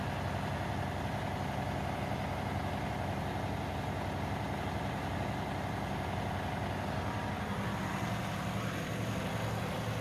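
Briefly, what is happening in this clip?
Cummins X15 inline-six diesel engine idling steadily.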